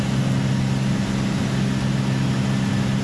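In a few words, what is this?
airplane engine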